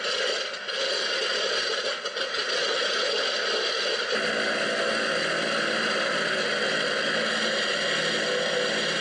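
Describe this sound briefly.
Simulated aircraft piston-engine sound from a model's sound card, played through wing-mounted speakers.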